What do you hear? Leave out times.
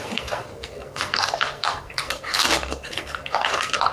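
A cloth rubbing over a small metal part.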